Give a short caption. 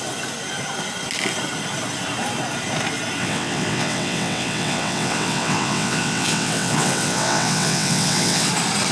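Glasgow Corporation electric tramcar running along the track: a rumble of wheels and gearing that slowly grows.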